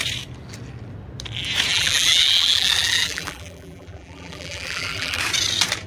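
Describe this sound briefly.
Small electric motor and plastic gearbox of a toy RC jeep whining in about six short bursts, each rising and falling in pitch, as the car is driven off and stopped again and again.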